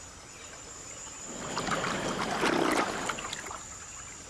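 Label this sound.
water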